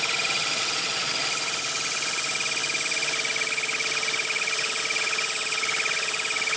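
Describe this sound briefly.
Two drills clamped as a makeshift wood lathe, running steadily at speed with a constant high motor whine as they spin a turned wooden post.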